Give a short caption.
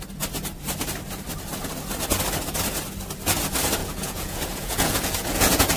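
Pigeons and doves cooing in a loft, over steady rustling and occasional knocks from handling.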